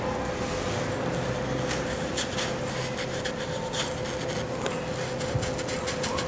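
Flat paintbrush working wet paint onto a rubber mat: faint, short scratchy brush strokes, coming more often near the end, over a faint steady hum.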